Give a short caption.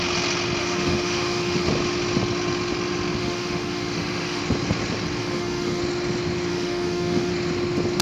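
Machinery of a crane working a clamshell grab bucket, running steadily with a constant hum.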